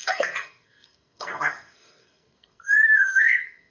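African grey parrot whistling: a clear two-part whistle lasting just under a second, about two and a half seconds in, the loudest sound. Two brief, softer sounds come before it.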